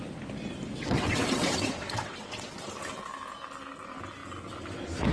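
Bosch dishwasher door handled during a door-lock check: a knock about half a second in, followed by about a second of rushing water-like noise, then a louder single thud near the end as the door is pushed shut.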